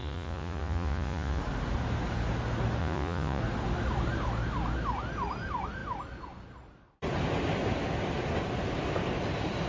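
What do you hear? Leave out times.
Street traffic rumble fading in.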